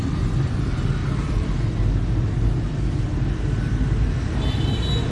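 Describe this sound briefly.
Street traffic noise: a steady low rumble of passing motorbikes and cars.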